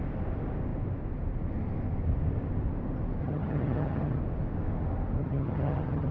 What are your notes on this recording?
Underside of the 2 freeway where as it meets the LA River